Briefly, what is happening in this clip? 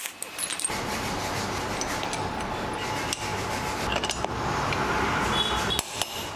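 Hammer striking a steel mandrel to drive a wheel bearing into the hub of a belt-drive rear pulley.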